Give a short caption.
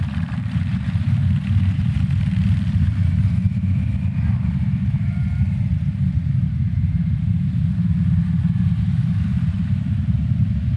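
Steady low rumble of a moving vehicle's engine and road noise.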